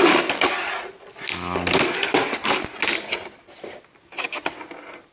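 Rigid clear plastic clamshell packaging crackling and rubbing as it is handled, with sharp clicks and snaps.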